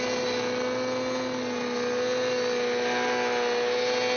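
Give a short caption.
Snowmobile engine running hard at high, steady revs.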